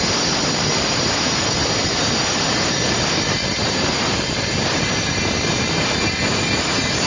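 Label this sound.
circular saw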